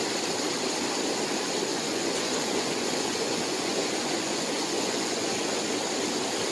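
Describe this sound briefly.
Shallow stream water flowing steadily over rocks.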